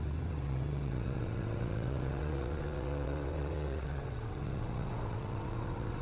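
Norton Commando parallel-twin engine accelerating, its pitch rising for about four seconds, then dropping at an upshift a little past halfway and running steadily in the higher gear.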